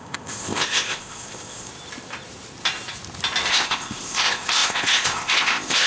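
Steel sheep hurdle panels rattling and clanking as a mob of sheep crowds and pushes against them. A few light knocks come first, then irregular, louder bursts of rattling from about three seconds in.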